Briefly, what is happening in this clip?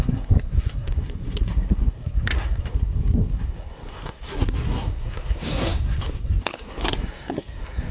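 Wind buffeting the microphone as a steady low rumble, over scattered clicks and rustles of gloved hands handling fishing line and lures.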